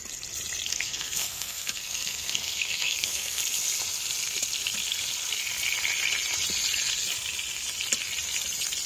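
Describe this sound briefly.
Brinjal (eggplant) slices sizzling steadily as they shallow-fry in hot oil in a metal karai, with a few light clicks of a metal spatula as the slices are turned.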